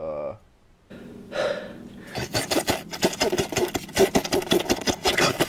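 A drink slurped noisily through a metal straw from a tumbler: a fast, crackling, sputtering gurgle lasting about three and a half seconds. A short voice-like sound comes just before it, near the start.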